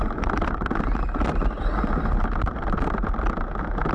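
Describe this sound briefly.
Team Magic E6 III BES electric RC truck heard from its own onboard camera as it drives over grass: a motor and drivetrain whine that wavers in pitch with the throttle, over loud rushing noise from the tyres and grass, with frequent sharp knocks from the chassis bouncing.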